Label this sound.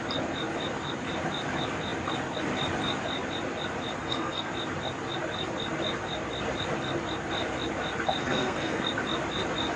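cricket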